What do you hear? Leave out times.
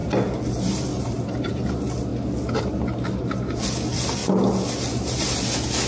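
Household handling noises: scattered light clinks and knocks over a steady low hum.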